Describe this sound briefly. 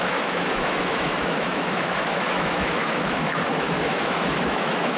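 Insects chirring at a very high pitch, swelling and fading in long bursts over a steady hiss.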